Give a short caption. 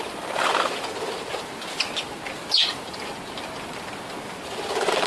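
Budgerigars flapping their wings and chirping in short, sharp bursts.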